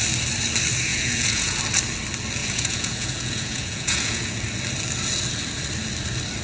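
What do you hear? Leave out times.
Medical ear suction tube drawing thick, sticky middle-ear fluid (glue ear) out through the eardrum: a steady hiss with crackling, and a few brief louder slurping surges as the mucus goes up the tube.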